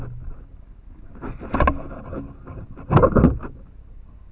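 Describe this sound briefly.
Trail camera being yanked about on its pole by an elk pulling its strap.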